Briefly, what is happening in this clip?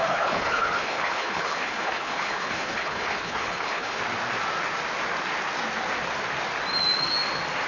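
Concert-hall audience applauding steadily.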